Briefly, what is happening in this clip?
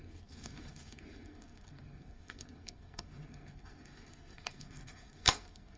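Plastic shrink wrap being picked at and torn off a CD box set: soft crinkling and tearing, with a few sharp clicks scattered through.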